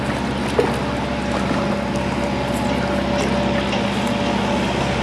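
Steady low motor hum with a faint wash of water; no splash stands out.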